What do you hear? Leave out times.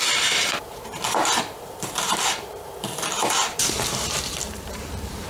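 Chef's knife cutting vegetables on a wooden cutting board.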